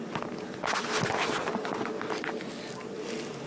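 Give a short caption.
Shengshou 7x7 puzzle cube being turned by hand: its plastic layers click and clack in quick, irregular turns.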